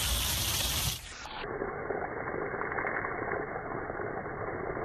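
Water spraying from a garden hose nozzle, a steady hiss. About a second in it drops to a faint, muffled hiss.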